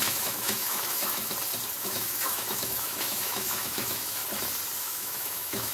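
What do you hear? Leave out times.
Thick bread halwa frying in ghee in a nonstick pan while a silicone spatula stirs it: a steady sizzle with frequent small ticks and scrapes. The ghee is separating out of the mixture, the sign the halwa is nearly cooked.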